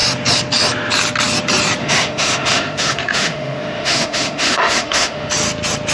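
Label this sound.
spray can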